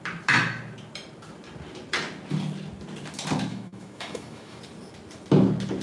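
Hard plastic knocks and clunks of a countertop blender being handled: the lid set down, the full jug lifted off the motor base and set down, the base moved. Several separate knocks, the loudest about half a second in and another strong one near the end.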